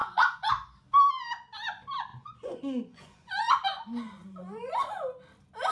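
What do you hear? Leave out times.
Women laughing hard in repeated bursts, the laughs gliding up and down in pitch, while at least one tries to keep a mouthful of water in.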